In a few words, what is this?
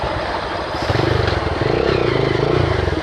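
motorcycle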